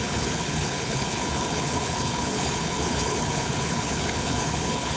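Steady drone and hiss of machinery running in an aircraft cockpit, with a thin, even whine above it that does not change.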